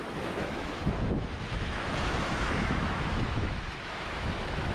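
Ocean surf washing over a rock ledge, with wind buffeting the microphone. A wave's wash swells up about two seconds in and fades again.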